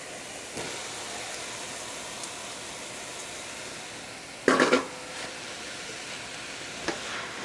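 Onions and water sizzling softly in a stainless sauté pan as boiled greens are tipped in and stirred with a wooden spoon, with a brief louder clatter about four and a half seconds in.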